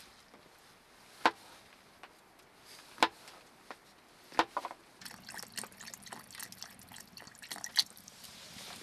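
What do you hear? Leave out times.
Kitchen knife chopping potato and carrot on a wooden cutting board.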